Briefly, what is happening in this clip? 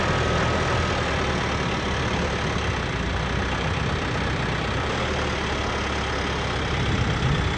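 TYM 574 tractor's diesel engine running while its front loader raises a sheet of metal roofing on pallet forks.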